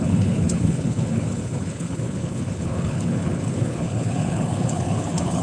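Freezing rain falling: a steady noise over a low rumble, with scattered faint ticks of drops striking.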